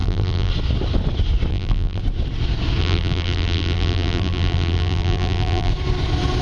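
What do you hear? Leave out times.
Canadian Pacific diesel freight locomotives approaching and passing close by: a deep, steady engine rumble with wind on the microphone.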